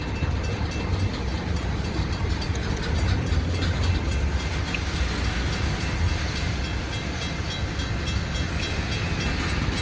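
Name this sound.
freight train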